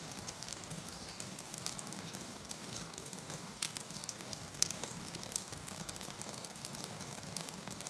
Dripping eaves at 삼화사 (Samhwasa)
Circum-ambulation of Samhwasa temple during a rainfall. Mureung Valley, East Coast of South Korea. Although the close-by river is audible, this building is far from any main roads and avoids traffic sound disturbance.
Donghae-si, Gangwon-do, South Korea, 6 October